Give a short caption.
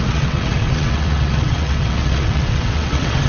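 Steady roar of a fast glacial river, the Dudh Kosi rushing over rocks below, with no let-up and the most weight in the low end.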